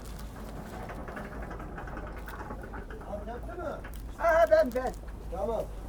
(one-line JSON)
{"title": "Cheap tomatoes, Turkish supermarket", "date": "2011-09-24 12:20:00", "description": "Everyday sound in busy Turmstraße", "latitude": "52.53", "longitude": "13.33", "altitude": "40", "timezone": "Europe/Berlin"}